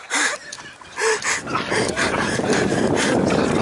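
Three people sprinting off across grass at a race start: a short shout near the start, then a rising rush of noise with scattered thuds.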